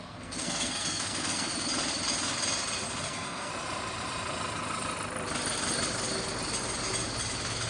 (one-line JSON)
{"title": "london, house refurbishment", "description": "recorded july 18, 2008.", "latitude": "51.49", "longitude": "-0.16", "altitude": "9", "timezone": "GMT+1"}